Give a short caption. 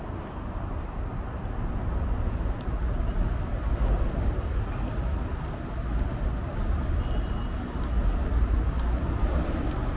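Busy city street ambience: steady road traffic noise from cars and buses, with passers-by talking.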